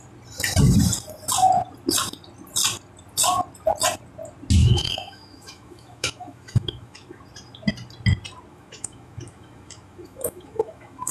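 Close-up chewing and wet mouth smacking as a mouthful of fish stew and rice, eaten by hand, is chewed. The loudest smacks come about a second in and again around five seconds, then sparser, softer clicks follow.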